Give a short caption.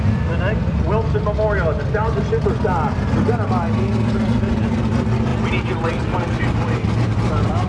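A vehicle's engine runs with a steady low drone as it drives slowly.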